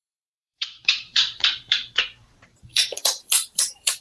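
A person's hands making a quick run of sharp snaps, about four a second: six in a row, a short pause, then four more.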